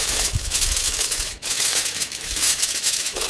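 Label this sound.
aluminium foil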